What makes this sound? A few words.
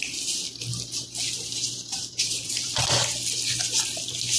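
hands on chicken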